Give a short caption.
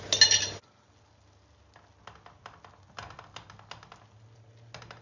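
A metal fork clicking against a bowl as beaten egg is poured into a frying pan.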